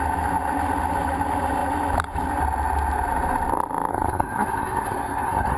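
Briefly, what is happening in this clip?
Motorcycle ridden at a steady road speed: the engine running under a loud, steady rush of wind on a bike-mounted camera, with a fluttering low rumble.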